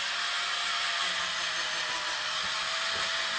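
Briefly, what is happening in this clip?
Handheld angle grinder running steadily while it sands and shapes a wooden carving: a steady, slightly wavering whine over the hiss of abraded wood.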